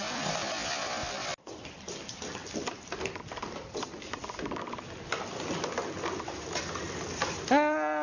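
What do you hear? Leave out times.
Bicycle tyres rolling over wooden gazebo deck boards, a steady rushing noise with small clicks and rattles.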